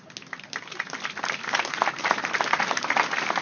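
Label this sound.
applause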